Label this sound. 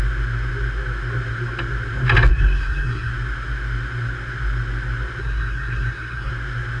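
train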